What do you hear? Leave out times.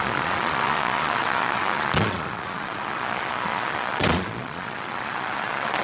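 Fireworks display.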